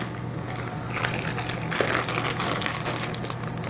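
Plastic grain spawn bag crinkling irregularly as it is handled and wiped down with an alcohol-soaked rag, over the steady hum of a laminar flow hood's fan.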